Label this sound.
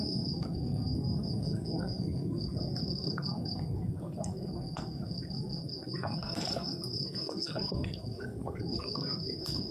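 insect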